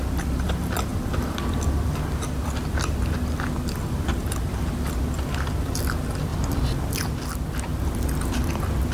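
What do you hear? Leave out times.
Close-up chewing and biting of crispy KFC fried chicken, with many small, sharp crackles from the breaded coating. Now and then there are softer sounds of the meat being torn apart by hand.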